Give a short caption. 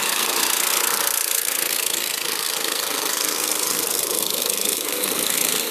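Go-kart engines running as several karts pull away and circulate on the track, a steady small-engine drone.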